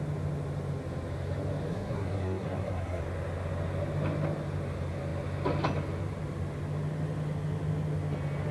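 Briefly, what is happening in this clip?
Diesel engine of a Komatsu PC360 tracked excavator running steadily, its note getting louder and softer as it works.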